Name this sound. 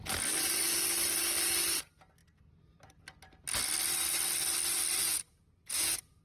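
impact wrench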